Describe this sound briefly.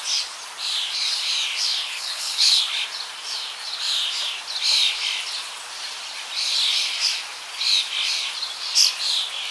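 Small birds chirping and calling over a steady background hiss.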